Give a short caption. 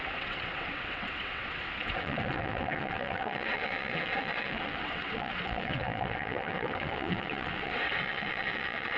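A scuba diver breathing through a regulator underwater, about five slow breaths. Each inhale is a hiss through the regulator, and each exhale is a gurgling rush of bubbles.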